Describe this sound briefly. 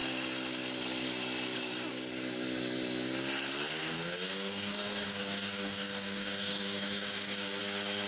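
Small 49cc petrol engine running steadily while driving a propeller on a long shaft.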